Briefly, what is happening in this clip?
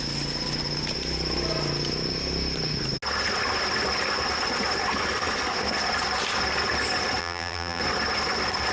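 A steady high-pitched trill of insects.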